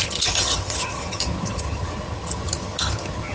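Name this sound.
candy wrapper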